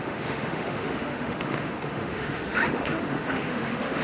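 Crowd of visitors talking and walking, a steady hubbub of many voices, with a couple of sharp clicks or knocks a little under three seconds in.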